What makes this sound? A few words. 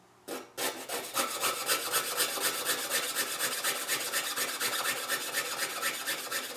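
hand saw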